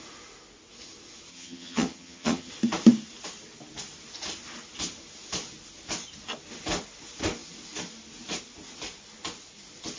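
Repeated karate kicks from a raised knee. A short sharp snap comes about twice a second, and the first few are louder with a dull thump in them.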